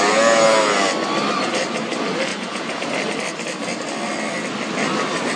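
A procession of Simson two-stroke mopeds riding past, the many small engines buzzing together. Near the start one engine's pitch rises and falls as it passes.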